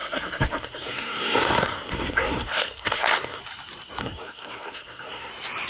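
Puppies panting, with scattered clicks and scuffs of paws on gravel. The loudest clicks come about three seconds in.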